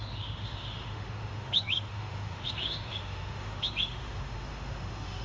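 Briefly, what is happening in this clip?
White-cheeked bulbul calling.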